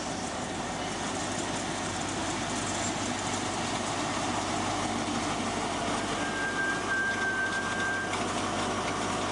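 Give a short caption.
Class 43 power car of an InterCity 125 (HST) running its diesel engine as the train draws slowly along the platform, growing louder as the power car comes close.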